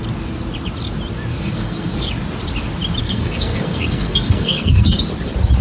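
Small birds chirping and twittering, many short, quick calls over a faint background hum, with a few low thumps near the end.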